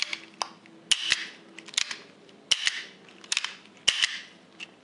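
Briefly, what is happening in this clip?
The action of a Nagant M1895 revolver being worked unloaded: about a dozen sharp metallic clicks, often in pairs, as the hammer is cocked and snaps down in dry fire. The freshly reassembled action, with its polished parts and thinned mainspring, is working properly.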